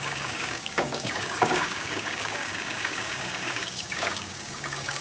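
Tap water running into a stainless steel sink while a plastic cutting board is rinsed and scrubbed, a steady splashing with a few light knocks about a second in and again near four seconds.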